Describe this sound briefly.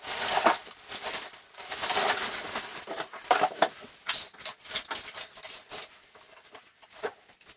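Black plastic garbage bag rustling and crinkling, with an irregular light clatter of rubbish being picked up off the floor and dropped into it.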